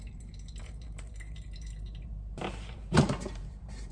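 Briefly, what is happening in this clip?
Crinkling, rustling plastic bag of packaged biscottes (rusks) being handled and opened, with scattered clicks and knocks.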